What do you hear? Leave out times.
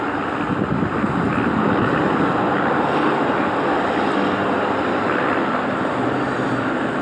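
The 1960 MGA 1600 Roadster's four-cylinder engine and exhaust giving a steady drone as the car drives around at low speed.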